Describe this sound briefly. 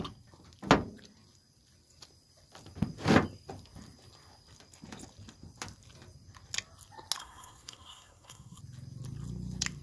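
Close-up eating sounds of a man eating sticky rice and grilled meat by hand: quiet chewing and mouth clicks, broken by a few louder sharp bites spread through the stretch.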